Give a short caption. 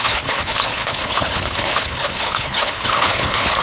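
Horse's hooves clip-clopping steadily on an asphalt road as it pulls a cart.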